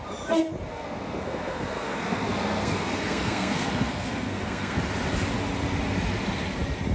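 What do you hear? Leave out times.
A passenger train passing close by.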